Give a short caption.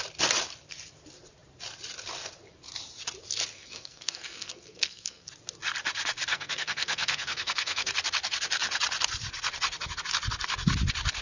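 Knife scraping birch bark into fine tinder: a scraping hiss.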